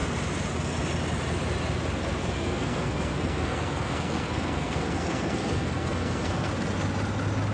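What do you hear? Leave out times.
Diesel-hauled passenger train of new INKA-built K3 Premium economy coaches passing at close range: a steady rumble of steel wheels on the rails.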